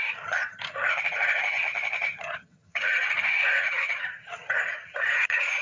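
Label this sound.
frog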